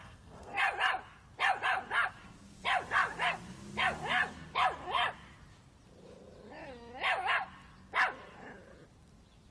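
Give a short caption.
Miniature Pinscher puppy barking at a cat: high-pitched yaps in rapid volleys of three or four, with short pauses between volleys.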